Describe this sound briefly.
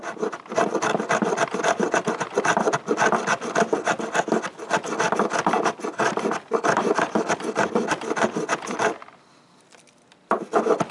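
Hand plane shaving down a block of wood in quick, repeated strokes.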